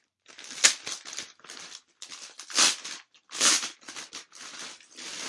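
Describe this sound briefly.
Plastic package crinkling and rustling in irregular bursts as it is opened and the dress inside is pulled out.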